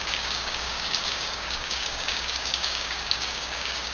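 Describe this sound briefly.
Steady rain on a surface: an even hiss scattered with small ticks of drops, over a low steady hum.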